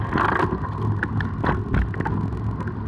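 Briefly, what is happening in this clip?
Steady wind and road noise from riding a road bicycle.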